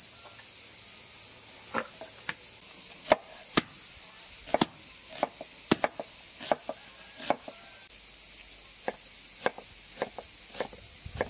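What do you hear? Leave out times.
A heavy cleaver chopping through beef rib bones on a wooden stump block.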